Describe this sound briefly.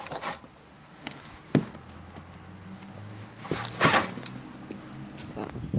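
A bunch of keys jangling and clicking.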